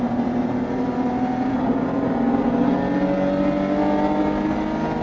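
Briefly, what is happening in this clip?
BMW 325is race car's straight-six engine pulling hard under acceleration, its pitch climbing slowly through a long gear.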